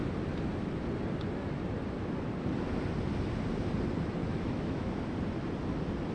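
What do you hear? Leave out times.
Ocean surf from a large hurricane swell breaking, a steady rush of noise without letup.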